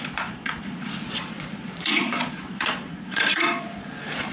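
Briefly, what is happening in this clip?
Screwdriver working a metal hose clamp on a tractor's bottom radiator hose: scattered small clicks and scrapes.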